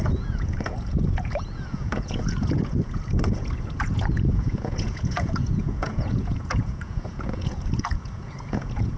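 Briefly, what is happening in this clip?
Wooden kayak being paddled: irregular splashes and drips of paddle strokes and water slapping the hull, with scattered sharp clicks, over a low rumble of wind on the microphone.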